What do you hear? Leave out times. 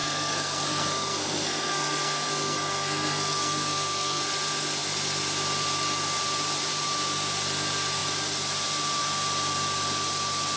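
Electric high-speed pulverizer grinding mill running steadily while grain is fed into its hopper, with a sustained high whine over a low motor hum.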